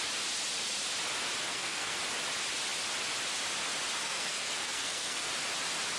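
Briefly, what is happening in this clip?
Steady rush of freefall wind over a skydiving camera's microphone, an even hiss.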